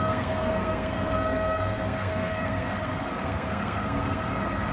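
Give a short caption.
Trenitalia E.464 electric locomotive and its double-deck coaches rolling slowly through a covered station platform: a steady rumble of wheels on rail with a steady electric whine.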